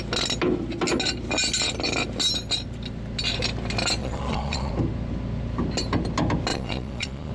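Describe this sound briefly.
Steel chain and hooks of a tow bridle clinking and rattling as they are handled and hooked up under a car.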